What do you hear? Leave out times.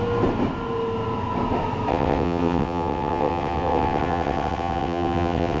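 On-board running sound of an N3000-series subway train with a Toyo IGBT-VVVF inverter: the traction motor whine falls slowly and steadily in pitch as the train slows, over the rumble and faint clicks of the wheels on the rails.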